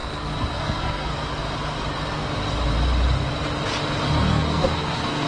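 A motor vehicle engine running, a low rumble with a steady hum over it that swells about two and a half seconds in and again a little later.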